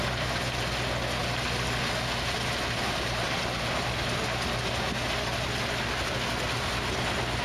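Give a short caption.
Belt-driven threshing machine running at steady speed as wheat bundles are fed into it, powered by a flat belt from an Advance-Rumely steam traction engine: a constant mechanical drone with a low hum underneath.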